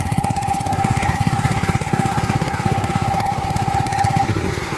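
A small single-cylinder stationary petrol engine runs steadily on methylated spirits instead of petrol, with a steady whine over its firing. Near the end it slows, the whine dropping in pitch, and it stops.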